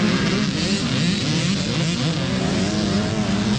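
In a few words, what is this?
dirt bike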